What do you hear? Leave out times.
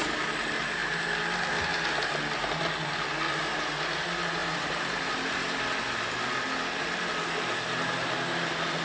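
ILIFE V7S Pro robot vacuum cleaner running: a steady whir with a thin high whine over it and a lower hum that shifts in pitch as it moves.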